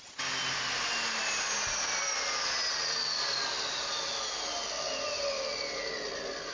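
A Porter-Cable 14-inch abrasive chop saw grinds through quarter-inch steel angle iron for a moment. Then its motor and abrasive wheel spin down freely, with a whine that falls slowly and steadily in pitch.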